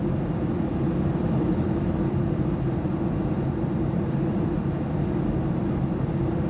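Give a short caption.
Steady in-cabin noise of a Boeing 737-800 in flight: a low, even drone of its CFM56 turbofan engines mixed with airflow rushing past the fuselage, heard from a window seat behind the wing.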